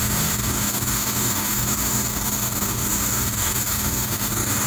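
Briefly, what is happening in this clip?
Tattoo machine buzzing steadily as it needles skin.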